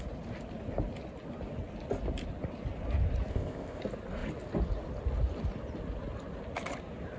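Low, gusty rumble of wind buffeting the microphone, swelling twice in the middle, with a few faint clicks.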